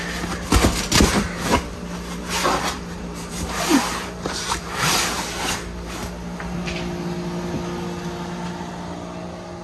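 Knocks and rubbing as a hand pats and pushes on the upholstered backrest of an RV jackknife sofa, with the sharpest knock about a second in, over a steady low hum.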